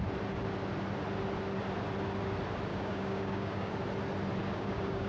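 E5 series shinkansen pulling slowly into the station, a steady rushing running noise with a low hum under it.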